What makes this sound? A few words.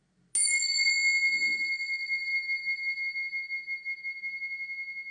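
tingsha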